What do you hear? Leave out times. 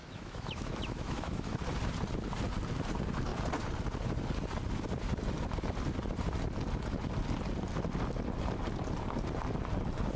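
Chicks peeping.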